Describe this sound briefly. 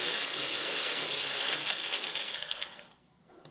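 Electric immersion blender with a whisk attachment running in a glass jar, whipping cultured cream that is nearing soft peaks.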